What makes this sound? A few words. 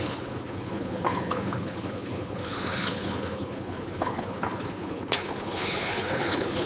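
machine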